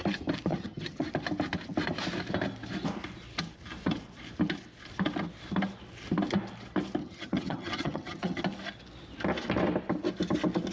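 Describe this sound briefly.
Irregular rubbing and scrubbing strokes of gauge parts being cleaned by hand.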